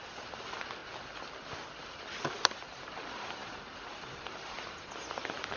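Steady hiss of light rain, with scattered small knocks and one sharp click a little before the middle.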